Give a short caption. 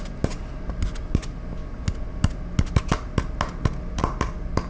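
Cardboard toilet-paper tube rubbed and scratched between the fingers close to the microphones, a dense scratchy rustle.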